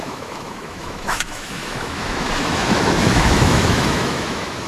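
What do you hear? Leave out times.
Surf washing up a beach.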